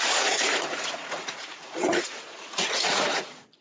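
Rustling of folded clothes and their packaging being lifted and handled: a longer rustle at the start, then two shorter ones about two and three seconds in.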